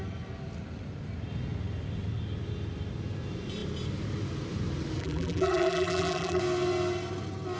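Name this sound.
train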